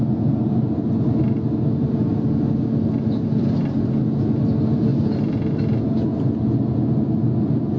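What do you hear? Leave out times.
Forestry harvester's engine and hydraulics running steadily under load, heard inside the operator's cab, with scattered clicks and knocks from the working harvester head.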